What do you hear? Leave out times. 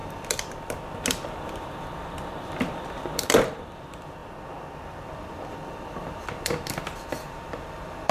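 Irregular clicks, knocks and short scrapes as resin prints are scraped off a resin 3D printer's build plate over a plastic tub.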